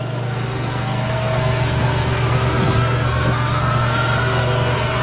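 Nugget ice machine running, its gear motor driving the ice-making auger: a steady low mechanical hum, with a faint whine that slowly rises in pitch from about halfway through.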